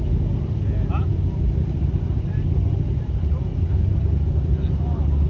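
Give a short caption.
Car engines idling, a steady low drone, with people talking in the background.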